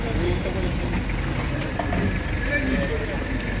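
A vehicle engine running with a steady low rumble, with people's voices talking in the background and a voice calling out near the end.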